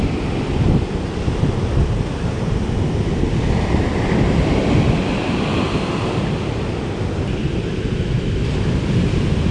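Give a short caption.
Wind buffeting the microphone over the steady wash of surf breaking and running up a sandy beach.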